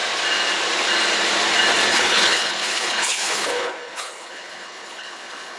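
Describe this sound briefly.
CSX diesel freight locomotives passing close by, sounding a multi-tone air horn.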